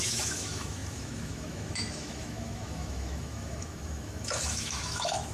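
Water poured from a glass bowl into an aluminium pressure cooker holding dry broken wheat, splashing at the start and again, in two short bursts, about four and a half seconds in. A single light clink comes about two seconds in.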